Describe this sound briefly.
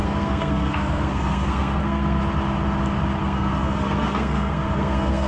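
Hyundai hydraulic excavator's diesel engine running steadily under working load as the bucket and thumb dig in the shallow water, with a few faint knocks.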